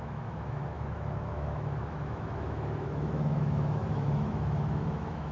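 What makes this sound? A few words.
airplane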